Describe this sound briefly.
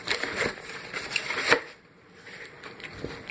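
Close crunching and crackling of extra-crispy fried chicken being bitten and chewed: irregular sharp crunches.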